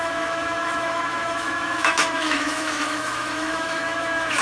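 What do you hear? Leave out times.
Electric vertical juicer running on carrots: a steady motor hum whose pitch dips slightly now and then as it takes the load, with a few sharp cracks as carrot sticks are crushed in the chute.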